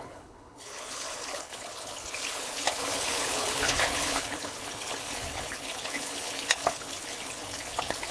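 Marinated chicken pieces going into hot oil in a karahi, sizzling steadily with scattered sharp crackles of spitting oil. The sizzle starts about a second in.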